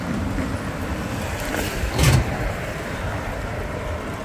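Steady wind and tyre noise from a bicycle rolling along an asphalt road, with one brief, loud knock about two seconds in as the bike rolls over raised road markers.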